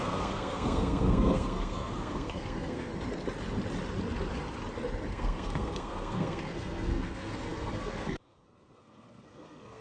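Dragon's Mouth Spring, a hot spring in a steaming cave, churning and sloshing with deep bellowing surges of steam and water. The rumble cuts off abruptly about eight seconds in to a much quieter steady noise.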